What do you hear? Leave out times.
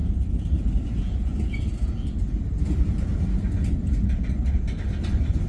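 Freight train's covered hopper cars rolling past, a steady low rumble with wheels clicking over the rail joints.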